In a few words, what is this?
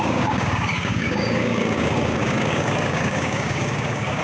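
motorcycle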